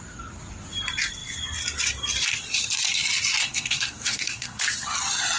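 Irregular crackling and sharp clicks for a few seconds, then a sharp strike about four and a half seconds in, followed by a short hiss that cuts off suddenly: a match being struck and flaring.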